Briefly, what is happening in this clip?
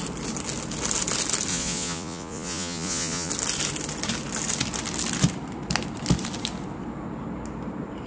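Thin clear plastic sleeve crinkling and tearing as it is pulled off a pen.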